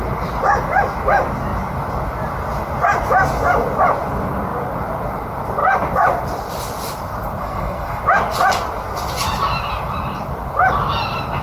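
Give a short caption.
Distant animal calls.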